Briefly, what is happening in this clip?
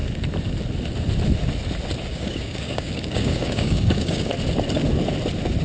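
Mountain bike riding downhill over a leaf-covered dirt trail: tyres rolling over dry leaves and the bike rattling with scattered clicks over bumps, under a low, uneven rumble of wind on a helmet-mounted camera microphone.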